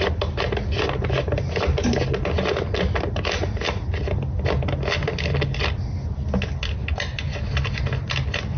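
Ratchet wrench with a 10 mm socket and extension clicking in quick, irregular runs while an ignition coil-pack hold-down bolt is unscrewed. The loudest clicks bunch together near the end.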